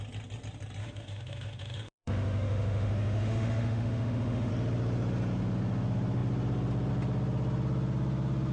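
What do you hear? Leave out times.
Big-block V8 of a chopped 1953 Ford F100 idling with a pulsing exhaust note, heard from behind the truck.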